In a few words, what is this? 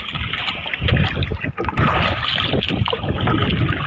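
wind and waves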